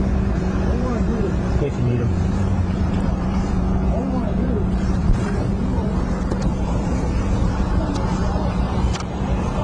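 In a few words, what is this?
background noise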